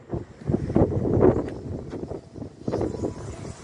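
Wind gusting over the microphone outdoors, an uneven rumbling noise that swells and drops several times.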